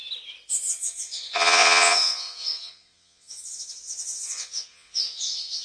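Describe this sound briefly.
Woodland songbirds singing in bursts of rapid, high trills and chirps.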